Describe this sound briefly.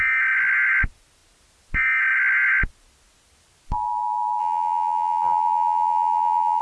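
Emergency Alert System tones: three short buzzing bursts of SAME header data.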